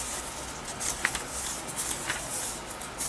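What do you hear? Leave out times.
Pages of a small paper booklet being turned by hand: soft paper rustling.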